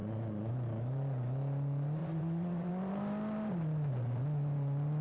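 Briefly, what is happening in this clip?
Superbike engine in a Lada pulling under load: its note climbs steadily as the car accelerates.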